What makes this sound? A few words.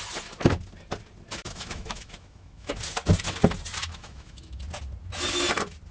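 cordless drill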